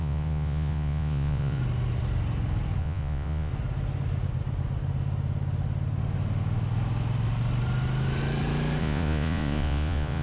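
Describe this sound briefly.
A Honda VT250F Integra's 250 cc V-twin engine running as the motorcycle is ridden in traffic.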